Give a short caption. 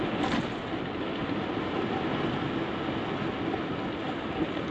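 Bicycle rolling downhill on a rough country lane: steady tyre-on-tarmac noise and rattling from the bike, with a few small clicks from bumps.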